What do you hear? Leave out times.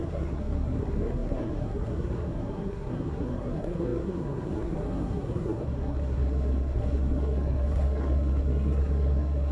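Interior ride noise of a 2006 Orion VII low-floor transit bus under way: its Cummins ISL diesel engine drones low and steady.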